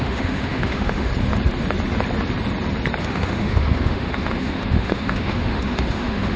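Steady rain falling, with scattered sharp ticks of drops hitting close by.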